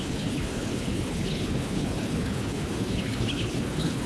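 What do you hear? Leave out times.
Steady rushing of a river.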